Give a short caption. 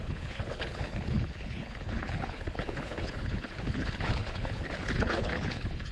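Mountain bike riding fast down a dry dirt trail: wind buffeting the microphone over tyre noise on dirt and leaves, with a steady run of clicks and knocks as the bike rattles over bumps.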